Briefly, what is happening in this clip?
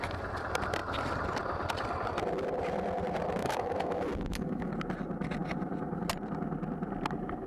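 Motorcycle engine ticking over at a standstill with a few sharp clicks.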